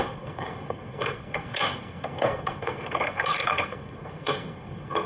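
Scattered small clicks and taps of a screwdriver and metal presser-foot holder as the presser-foot attachment is unscrewed and taken off a Juki sewing machine, with a brief scraping rustle a little past the middle.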